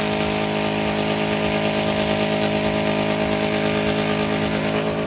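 Car engine held at steady revs, its pitch unchanging.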